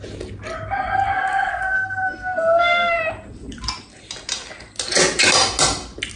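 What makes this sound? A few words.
slurping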